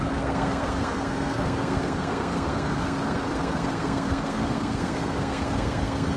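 Steady urban road traffic noise with a constant hum running under it.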